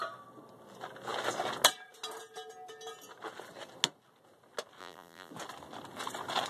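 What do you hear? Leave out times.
Scattered light clicks, clinks and knocks of small objects landing on gravel, a few of them sharp.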